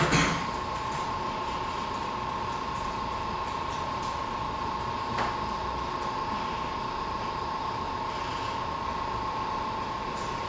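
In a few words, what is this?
machine hum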